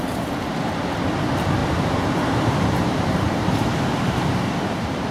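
Steady low rumbling background noise, without any distinct knocks or calls.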